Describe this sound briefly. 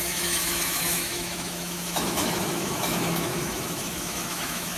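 Scrap metal turnings rattling and scraping as a slat chip conveyor carries them into a briquetting press, over the steady hum of the machine's motor and pump.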